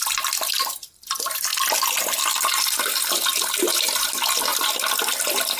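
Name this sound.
toilet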